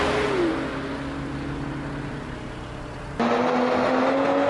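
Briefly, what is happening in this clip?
Supercar engines accelerating hard, the pitch climbing and dropping back with each upshift, in several runs that cut abruptly from one to the next.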